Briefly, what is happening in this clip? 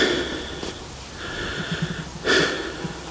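A person breathing heavily.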